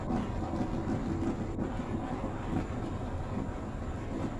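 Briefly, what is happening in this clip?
Handheld torch flame giving a steady hiss as it is swept over wet black acrylic pour paint to pop the surface bubbles, which would otherwise dry as little pits and holes.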